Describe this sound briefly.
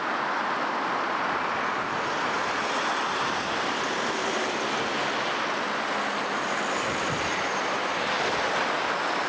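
Steady road traffic noise from articulated lorries and cars passing on a dual carriageway: tyre noise and diesel engines, with faint engine notes rising and falling as vehicles go by.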